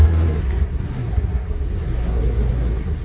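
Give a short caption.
A motor vehicle's engine running.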